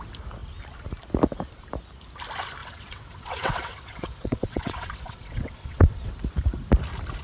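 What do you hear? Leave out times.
Muddy shallow water splashing and sloshing as people wade and grope through it by hand.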